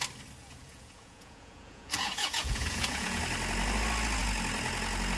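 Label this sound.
diesel engine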